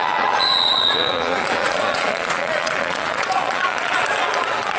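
A referee's whistle blows once, a short steady shrill tone about half a second in, stopping the action. Around it are gym crowd noise and voices, and thumps and scuffs from the wrestlers on the mat.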